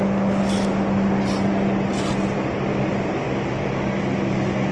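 Small engine of a construction machine running steadily, a constant low hum whose note shifts slightly about three seconds in. Four short hissing noises come over it in the first half.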